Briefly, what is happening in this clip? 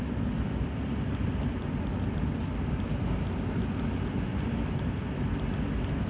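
Steady engine and road rumble heard inside the cabin of a Ford Explorer SUV cruising at about 45 mph.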